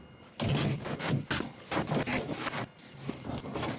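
Gloved hands working inside a Samsung top-load washer's cabinet at the suspension rod corner: a string of irregular rubs, scrapes and light knocks on metal and plastic.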